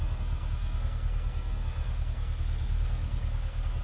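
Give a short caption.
Single-engine light aircraft's piston engine and propeller running steadily at low power while taxiing, heard from inside the cabin as an even low drone.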